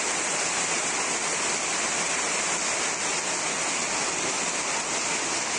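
Heavy rain pouring down steadily on corrugated tin-sheet walls and roofs and into puddles on the ground: an even, unbroken hiss.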